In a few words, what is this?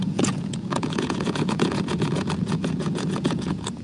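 interior trim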